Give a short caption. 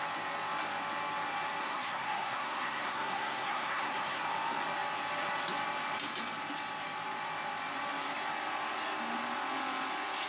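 Metal ladle stirring curry in a wok over a gas burner, knocking against the pan now and then in single sharp clicks, over a steady kitchen hum.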